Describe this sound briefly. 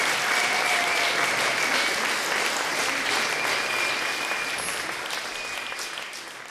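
Audience applauding.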